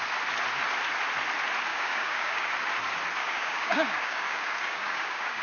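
Large audience applauding steadily, a sustained even clapping that fills the hall, with a brief voice heard through it about four seconds in.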